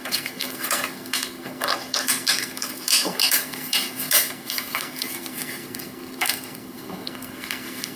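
Metal head gasket being pulled off a Honda 2.4 engine block by hand: a quick run of sharp metallic clicks and scrapes over the first four seconds or so, then a few single clicks.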